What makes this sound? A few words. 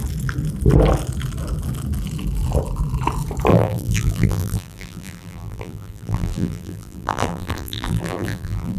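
soda can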